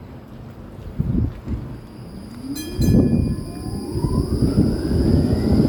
Sound effects > Vehicles
03.Tram toleave hervanta28.11
A tram is leaving the stop, it is speeding up, and ringing a bell to warn people walking about its departure. Recorded by a Samsung phone in Hervanta, Finland.